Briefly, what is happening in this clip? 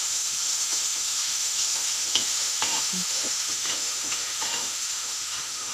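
Garlic paste sizzling in hot oil in a pot.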